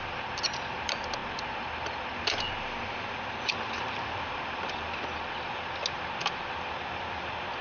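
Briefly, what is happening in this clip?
Scattered clicks and clinks of locking pliers being clamped on, worked and adjusted on a car battery's terminal nut, which spins and is rounding off.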